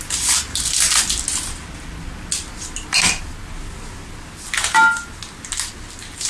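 Crinkling and tearing of plastic biscuit wrappers, with scattered light clicks and taps as biscuits go into a clear chopper bowl. One tap a little over halfway through rings briefly.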